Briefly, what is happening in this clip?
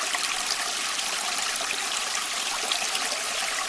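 A small stream flowing steadily, with an even splashing and trickling of water that does not change.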